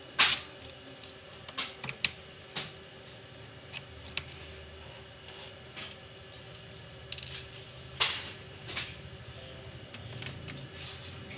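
Small screwdriver taking the screws out of an HP 15 laptop's bottom case, with scattered clicks and taps of metal and plastic on the desk. Two louder knocks stand out, one just after the start and one about eight seconds in.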